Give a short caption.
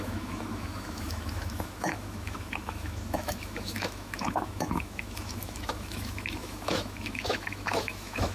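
Domestic cat eating wet food from a bowl: quick, irregular wet chewing and smacking clicks.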